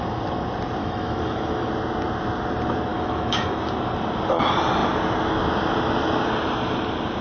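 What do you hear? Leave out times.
Rooftop HVAC equipment running: a steady mechanical hum with a few steady tones from fans and motors. Over it come a few sharp knocks or clicks.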